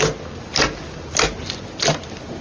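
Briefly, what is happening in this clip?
Hands squeezing and pressing slime.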